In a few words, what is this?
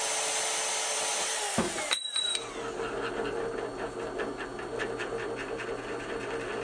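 band saw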